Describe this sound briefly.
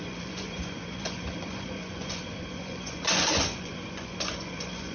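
Handling noises: scattered clicks and knocks of things being moved.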